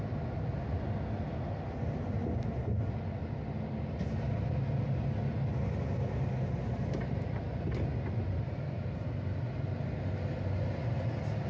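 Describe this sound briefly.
Road vehicle driving along, heard from on board: steady engine and tyre noise.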